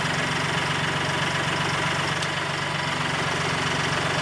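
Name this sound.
tractor engine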